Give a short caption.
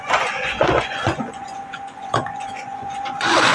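A few faint handling clicks.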